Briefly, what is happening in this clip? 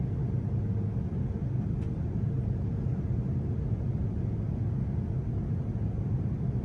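Steady cabin noise inside a Boeing 787-9 airliner, a constant rumble of engines and rushing air.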